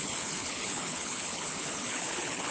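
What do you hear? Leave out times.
Steady rush of a mountain stream and waterfall.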